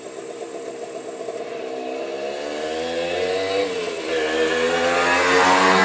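A motor vehicle's engine accelerating, getting louder as its pitch climbs over several seconds. Near the end the pitch drops abruptly, then the engine carries on at a lower pitch.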